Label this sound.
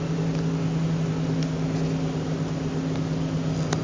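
motorboat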